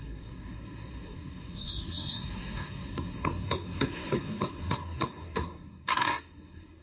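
Hammer tapping a small hex key, used as a punch, about eight quick metal-on-metal strikes at roughly three a second, driving the steel retaining pin out of a manual copper-tube flaring tool. A brief rattle follows near the end.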